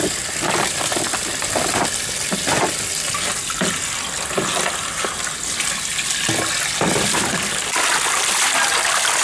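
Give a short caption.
Water running from a hose into a large metal basin full of leafy greens, with splashing and swishing as hands wash the leaves.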